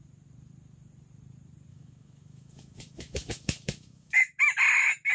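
Rooster beating its wings in a quick run of about seven claps that speed up, then crowing once, a short crow of just over a second.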